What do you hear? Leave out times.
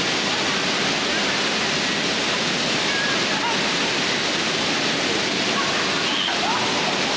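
Water from a fountain splashing steadily, with faint voices of people mixed in.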